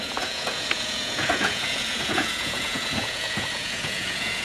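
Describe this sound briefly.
Battery-powered Trackmaster toy engine running along plastic track, its small motor and gears whirring steadily, with scattered light clicks.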